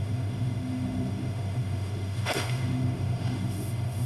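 Golf club striking a ball: one sharp crack about two and a half seconds in, over a steady low hum.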